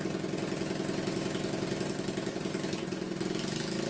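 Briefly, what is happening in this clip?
Cold start of a 125cc ATV engine after months of sitting.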